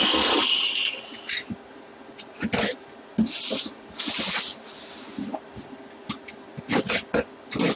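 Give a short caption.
A box cutter slicing through packing tape and scraping along a cardboard shipping box in several short strokes, with knocks and clicks as the box is handled.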